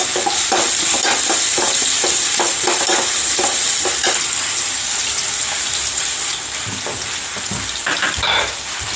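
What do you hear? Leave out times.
Sliced onions and green chillies sizzling in hot oil in a nonstick kadai as they sauté, with a perforated steel ladle scraping and clicking against the pan.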